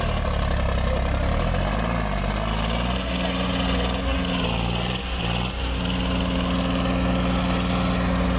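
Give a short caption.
Sonalika DI-35 tractor's three-cylinder diesel engine running under load, the tractor reared up on its rear wheels.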